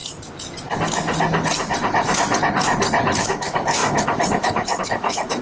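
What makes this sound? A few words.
dog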